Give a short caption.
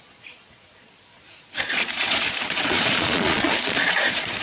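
Clear plastic bags around the parts of a table fan crinkling and rustling as the parts are pulled out of their cardboard box, with some cardboard scraping.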